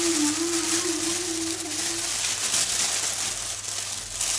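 Plastic roasting bag rustling and crinkling as chicken pieces are tipped into it from a glass bowl. A drawn-out, wavering voice-like tone runs over the first two seconds.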